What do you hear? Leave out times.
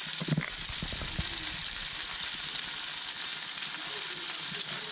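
Thick oiled chuck steak searing in a dry, preheated cast-iron pan: a steady, even sizzle as the meat browns.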